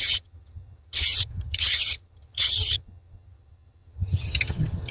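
Fly reel's click pawl buzzing in four short pulls as line is drawn off, followed from about two-thirds of the way in by a low rumbling handling and water noise.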